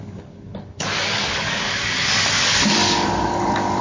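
Floor steam cleaner releasing steam: a steady hiss starts suddenly about a second in. A buzzing hum joins it near the end.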